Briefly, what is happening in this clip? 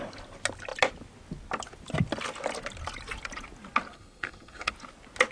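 Water sloshing and trickling as hands wash plastic toy tractors in a plastic tub, with scattered sharp knocks.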